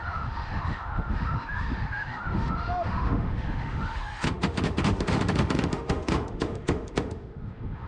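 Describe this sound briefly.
A large flock of snow geese calling overhead in a steady clamour.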